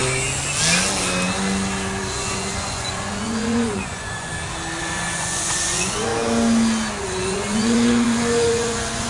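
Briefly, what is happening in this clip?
Motor and propeller of a 57-inch 3DHS Extra 330SC radio-controlled aerobatic plane droning in flight. Its pitch sinks and rises several times as it manoeuvres.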